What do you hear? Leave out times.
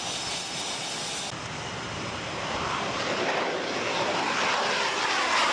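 F/A-18 Hornet jet engines on an aircraft carrier flight deck.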